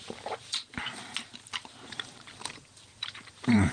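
Close-miked chewing with scattered wet mouth clicks. Near the end comes a short, loud hum-like vocal sound that falls in pitch.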